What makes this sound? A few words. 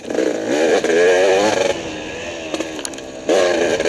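dirt bike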